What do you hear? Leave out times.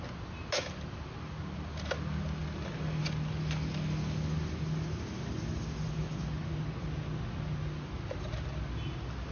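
Steady low rumble of running vehicle engines from road traffic.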